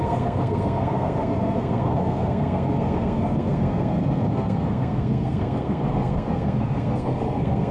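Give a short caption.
Kawasaki Heavy Industries C151 train with PMSM traction motors heard from inside the carriage while running: wheels rumbling and clacking on the rails, with steady tones above the rumble.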